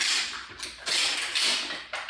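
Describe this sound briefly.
A shot timer's start beep.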